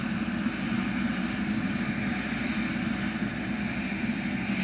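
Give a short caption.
Propeller airplane engine running steadily, a constant drone with a thin high whine above it.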